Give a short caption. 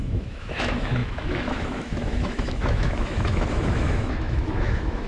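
A mountain bike riding fast down a dirt trail: wind buffeting the microphone over the rumble of knobby tyres on dirt and rock, with short knocks and rattles from the bike over bumps.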